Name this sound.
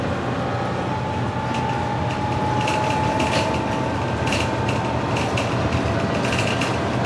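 train horn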